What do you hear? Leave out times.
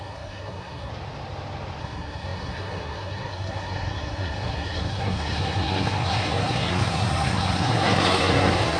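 Birds chirping.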